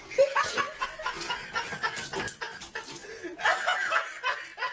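Human laughter in short, irregular bursts.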